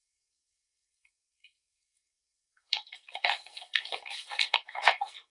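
Plastic bag crinkling as it is handled. The crinkling starts about halfway through and runs as a dense crackle for about two and a half seconds, with a last short rustle near the end.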